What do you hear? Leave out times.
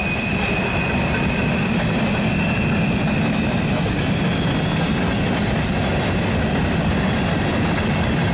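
Freight cars of a mixed manifest train rolling past, a steady rumble of wheels on the rails.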